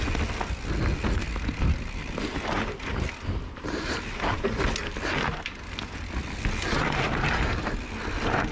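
Mountain bike rolling fast down a rocky dirt trail: tyres crunching over loose stones and dirt, with irregular knocks and rattles from the bike jolting over bumps.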